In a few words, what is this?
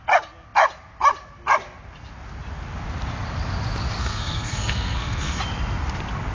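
dog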